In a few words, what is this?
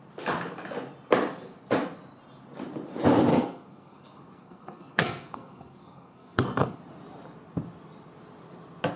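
kitchen clatter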